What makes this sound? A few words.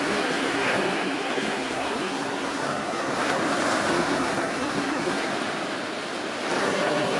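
wind and surf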